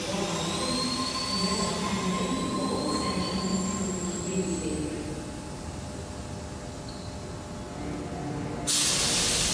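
Sydney Trains Tangara electric train standing at an underground platform, its equipment humming with faint high whines that rise slowly. About eight and a half seconds in comes a sudden loud hiss of released air, which eases off as the train gets ready to pull away.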